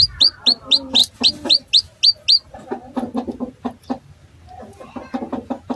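Just-hatched chick peeping, a run of loud, high-pitched peeps at about four or five a second. A little over two seconds in, the peeps give way to lower, rapid clucking from an adult chicken, in two spells.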